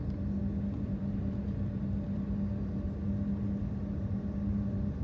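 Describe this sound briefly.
Jet airliner cabin noise heard from a window seat beside the engine: the engines run steadily as the plane moves along the ground, a steady hum and rumble with a constant low droning tone.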